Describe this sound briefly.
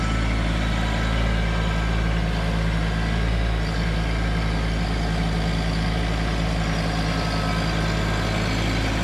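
Kubota LX2610 compact tractor's three-cylinder diesel engine running steadily while it works its front loader with gravel.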